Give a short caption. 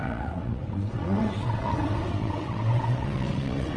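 Drift cars sliding through corners, their engines revving up and down in repeated throttle blips, with tyres squealing and skidding on the wet track.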